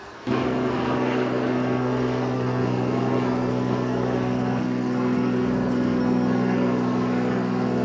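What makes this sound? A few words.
engine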